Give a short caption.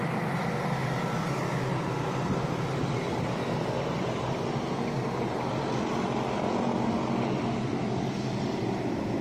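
Steady engine drone, even throughout, with a low hum under a broad rushing noise.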